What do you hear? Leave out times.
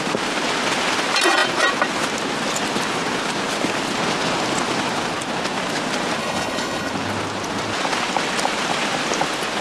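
Steady rain falling in woodland and on a tarp, with drops running off its edge. A few sharp taps stand out.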